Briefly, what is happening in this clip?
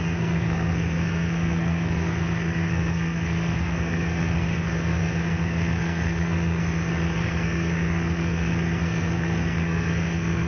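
A car ferry's engine running at a steady cruising pace: a constant low hum with a strong steady tone, under an even rushing noise.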